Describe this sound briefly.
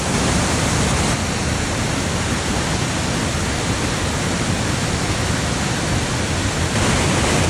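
Mountain waterfall.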